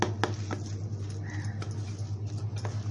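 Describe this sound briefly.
A hand kneading mashed boiled potato with chopped onion in a stainless steel bowl: soft squishing.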